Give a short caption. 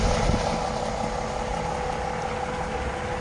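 2019 DAF XF 480 truck's diesel engine idling steadily, with a steady whine over the engine hum.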